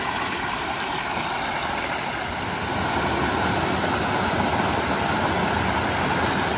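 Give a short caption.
A creek running high after heavy rain, rushing steadily over granite rocks.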